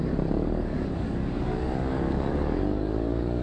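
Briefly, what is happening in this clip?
Single-cylinder KTM motorcycle engine accelerating under the rider.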